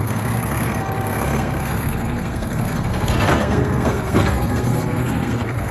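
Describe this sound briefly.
Automated side-loader garbage truck's engine running as it pulls away down the street, with several short air-brake hisses.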